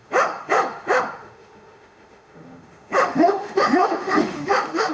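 Šarplaninac barking: three barks about a second in, then after a pause a fast run of barks near the end. The dog is switching on in reaction to a slight provocation from a person during a courage test.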